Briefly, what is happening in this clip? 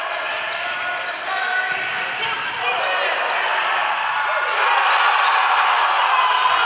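Futsal match sound in a sports hall: a ball being kicked and bouncing off the wooden floor, with voices over a background of spectators.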